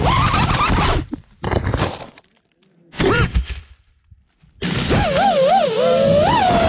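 FPV quadcopter motors and propellers whining, the pitch swinging with the throttle, then cutting out in a crash into branches and leaf litter about a second in. After a short blip and a pause the motors spin back up about four and a half seconds in, the whine wobbling before it steadies.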